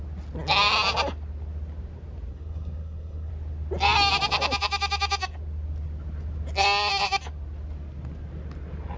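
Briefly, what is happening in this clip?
Goats bleating loudly again and again.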